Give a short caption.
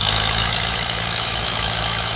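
Fiat 640 tractor's diesel engine running steadily under heavy load while driving a rear rotary tiller through deep paddy mud.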